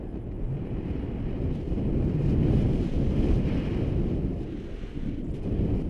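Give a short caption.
Loud, gusting wind buffeting the microphone, with the noise heaviest in the low end.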